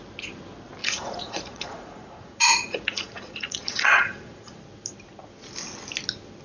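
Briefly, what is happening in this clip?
Close-miked chewing of creamy macaroni and cheese: a run of small wet mouth clicks and smacks, with a few louder sharp sounds scattered through.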